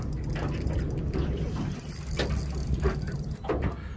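Fishing reel being cranked, a run of quick mechanical clicks, over a steady low hum.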